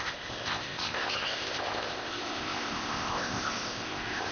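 Water from a roadside mountain spring running and splashing steadily, with a few light knocks about a second in.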